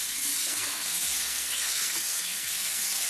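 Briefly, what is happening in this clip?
Kitchen tap running cold water into a glass bowl of cut sweet potato sticks in a stainless steel sink as hands swish them to rinse off the starch.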